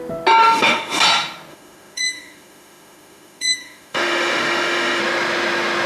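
Cast-iron lid set onto the Vermicular Rice Pot's cast-iron pot with a couple of ringing clanks. Then two short beeps from the heater base's buttons, about a second and a half apart, and the heater starts a steady whirring hum as cooking begins.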